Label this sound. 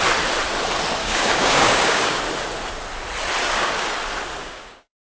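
lake waves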